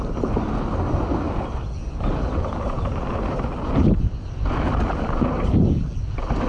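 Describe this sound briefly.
Mountain bike (Canyon Torque CF 9) descending a dirt trail: a steady rumble and rattle of knobby tyres and the bike over rough ground, mixed with wind noise on the microphone, and several short breaks in the noise.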